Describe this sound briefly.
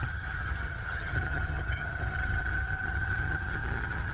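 Racing kart engine heard from onboard at full pace.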